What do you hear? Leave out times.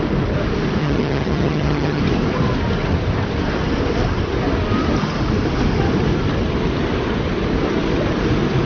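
Rushing, churning water of a water-park rapids channel flowing around an inflatable inner tube, a steady wash of water noise.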